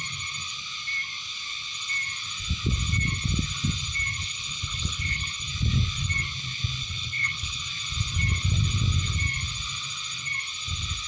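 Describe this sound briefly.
Steady outdoor chorus of frogs and insects.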